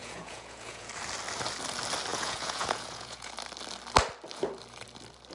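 Plastic bubble wrap being squeezed and crinkled in the hands, a steady crackling rustle, with two sharp snaps, one about three and a half seconds in and one near the end.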